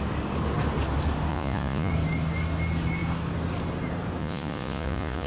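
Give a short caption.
Knife blade cutting and scraping cow hide and membrane away from the meat of a cow's head while the skin is pulled back: a quick run of short slicing strokes, over a low steady hum.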